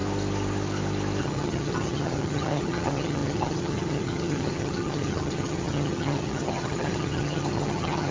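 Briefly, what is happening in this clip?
Reef aquarium's water circulation: a steady trickling, pouring water sound over a constant low hum from its pumps, with a few faint ticks.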